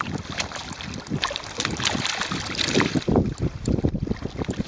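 A mirror carp splashing and flapping in shallow water at the edge, in irregular bursts, with wind buffeting the microphone.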